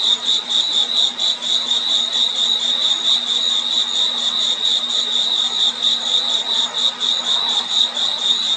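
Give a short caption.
Crickets chirping in a steady, unbroken high-pitched night chorus, with a faint low hum underneath.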